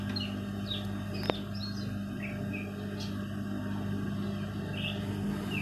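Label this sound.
sewing machine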